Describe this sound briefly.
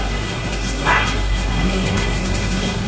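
Road traffic: a steady engine rumble with two short horn toots.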